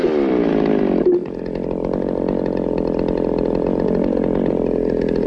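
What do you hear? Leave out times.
Chainsaw cutting through a log.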